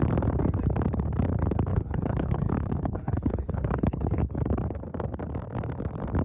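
Wind buffeting the microphone: a loud, rough, continuous noise with constant flutter, easing slightly around the middle.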